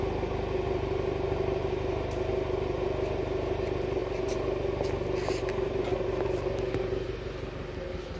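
Subaru WRX's turbocharged flat-four engine idling steadily, heard from right at its exhaust tips.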